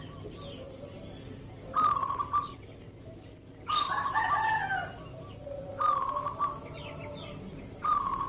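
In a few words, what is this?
zebra dove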